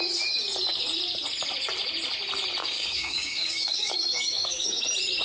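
Several caged songbirds singing at once: fast, high trills and chirps that overlap without a break. Underneath are faint ticks and scrapes of a wooden spoon stirring seed and egg food in a plastic tub.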